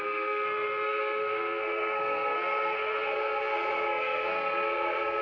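Geared steam locomotive's steam whistle: a brief blip, then one long, loud, steady blast with several notes sounding together as a chord.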